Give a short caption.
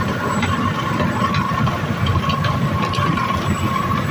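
Model diesel locomotives running along the layout track: a faint, steady motor-and-gear whine over a low rumble, with scattered light clicks from the wheels and track.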